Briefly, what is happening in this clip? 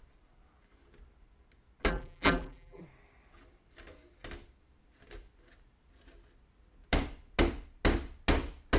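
Plastic-faced mallet tapping the brass bell flare of a Slingerland single-piston bugle as it sits rim-down on a marble plate, the final rim straightening. The taps come in quick groups of three to five with short pauses between.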